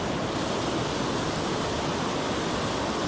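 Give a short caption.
Whitewater cascade of a rocky mountain headwater stream rushing over boulders: a loud, steady roar of falling water with no let-up.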